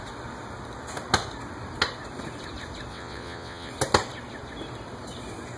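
A handheld diagnostic scan tablet being handled and tapped: about five sharp clicks, two of them close together a little before the end, over a faint steady hiss.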